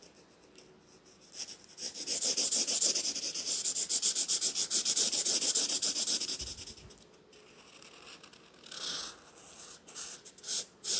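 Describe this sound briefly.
Felt-tip marker scratching across paper in rapid back-and-forth colouring strokes.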